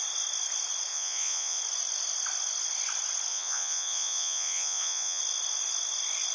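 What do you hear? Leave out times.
Steady chorus of crickets and other insects, several high trilling layers running at once, with faint short chirps scattered through.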